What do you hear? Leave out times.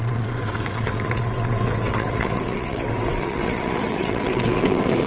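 A 1:24 scale, 45 mm gauge model electric tram runs along its track with a steady whine from its motor and gearbox and light clicks. It grows louder as it nears and passes.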